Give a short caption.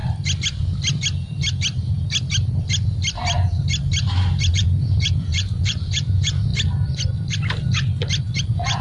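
Yellow-vented bulbul nestlings begging for food.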